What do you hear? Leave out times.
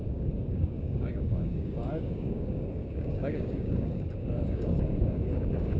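Steady low rumble of wind buffeting the action camera on a moving chairlift, with muffled, indistinct voices of the riders coming through now and then.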